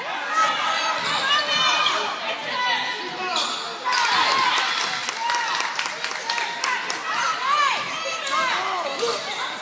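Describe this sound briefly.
A basketball dribbling and bouncing on a hardwood gym floor during game play, with sneakers squeaking, all echoing in a large gym.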